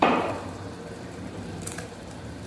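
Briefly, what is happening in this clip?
Eggs being cracked by hand into a pan of thick tomato curry.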